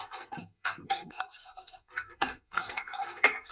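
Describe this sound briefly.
Steel ladle scraping and clinking against a stainless steel kadai, stirring wheat flour as it roasts. It makes a quick, irregular run of scrapes and taps.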